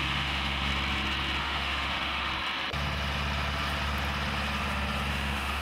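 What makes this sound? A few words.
cattle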